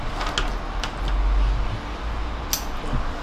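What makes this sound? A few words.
spoon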